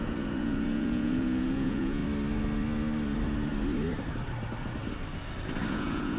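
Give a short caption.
Two-stroke enduro motorcycle engine heard from the rider's seat, its pitch rising and falling again and again as the throttle is opened and rolled off.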